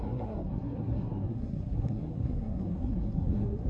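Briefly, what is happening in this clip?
Wind rushing over the camera microphone of a moving skier, mixed with skis sliding over snow.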